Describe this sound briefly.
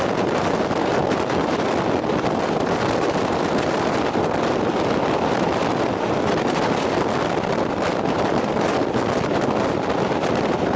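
Steam-hauled passenger train running at speed, heard from a camcorder held out of a coach's droplight window: a steady rush of wind on the microphone over the train's running noise.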